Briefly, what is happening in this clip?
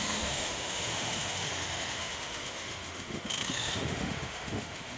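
Diesel engine of a Universal 650 tractor working in the woods.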